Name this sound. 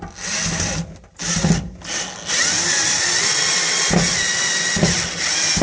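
power drill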